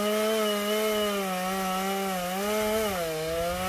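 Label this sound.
chainsaw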